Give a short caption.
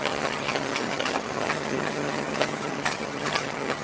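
Excursion train rolling along the track, heard from an open car: a steady rumble with irregular clicks and clacks from the wheels over the rails and a low steady hum.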